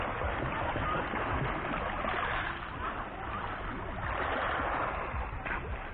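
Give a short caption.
Small waves lapping onto a pebble shore, water washing and hissing over the stones.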